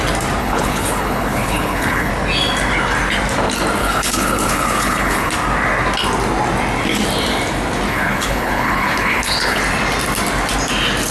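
Eating by hand: fried luchi torn apart, fingers tapping on steel plates and chewing, heard as scattered small clicks and crackles, with a few sharper ones in the middle.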